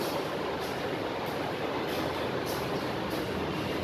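Steady background noise with a faint hiss and soft, evenly repeating high ticks.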